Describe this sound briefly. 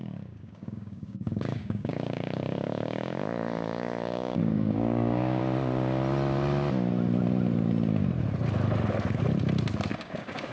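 Dirt bike engines revving up and down while being ridden, in several short clips joined by abrupt cuts.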